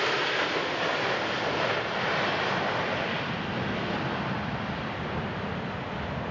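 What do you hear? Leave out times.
Gulfstream G550's twin Rolls-Royce BR710 turbofans as the jet lands and rolls out.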